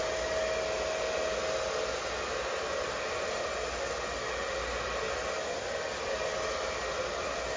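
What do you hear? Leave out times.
Handheld hair dryer running steadily on a blast of air over wet acrylic paint: an even rushing hiss with a faint steady whine.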